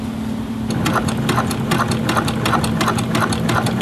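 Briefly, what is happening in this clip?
Brother PQ1500S straight-stitch sewing machine running, its needle clattering rapidly as it topstitches a denim jeans hem with heavy Tex 80 jeans thread.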